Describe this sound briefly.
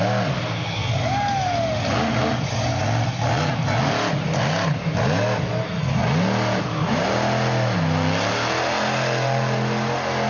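Monster truck engine revving up and down in repeated quick sweeps.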